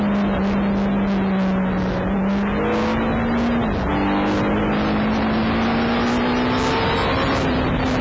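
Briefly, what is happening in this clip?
BMW K1200S sport bike's inline-four engine heard from on the bike at speed. Its pitch rises and falls with the throttle, with a few sudden steps at gear changes, over heavy wind rush on the microphone.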